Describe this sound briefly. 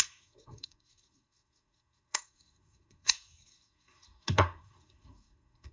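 Folding knives being flicked open and dropped shut, giving sharp metallic snaps of the blade locking and closing against the detent, about seven of them spaced unevenly.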